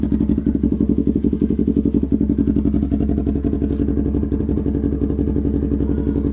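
Yamaha R25's parallel-twin engine idling steadily through an SC-Project full-system exhaust, a low, even pulsing.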